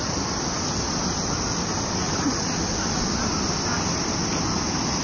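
Steady high-pitched chorus of insects in the garden, over a low background hiss. There is one short tap about halfway through.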